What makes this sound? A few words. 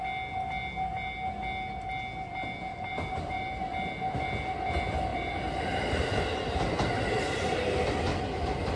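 train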